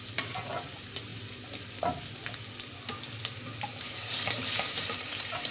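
Onion, garlic and whole spices sizzling in hot oil in a clay handi while stirred with a spoon. A steady frying hiss runs throughout, broken by sharp scrapes and taps of the spoon against the pot.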